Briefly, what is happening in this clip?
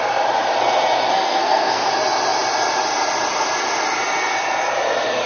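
Handheld hair dryer running steadily, blowing wet acrylic paint across a canvas; its whoosh swells and fades as it is moved around.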